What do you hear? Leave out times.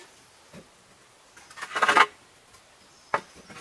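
Split bamboo poles knocking and clattering as they are handled and laid onto a bamboo platform, in scattered separate knocks with small clicks between.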